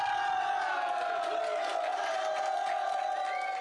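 A group of men shouting one long cheer together, held steady and sinking slightly in pitch.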